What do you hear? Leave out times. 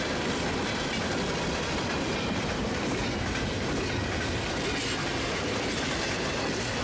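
Norfolk Southern manifest freight train's cars passing at speed: a steady, unbroken noise of steel wheels on rail as tank cars, boxcars and hoppers roll by.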